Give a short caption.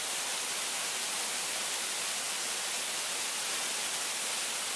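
Waterfall pouring, a loud, steady rush of falling water.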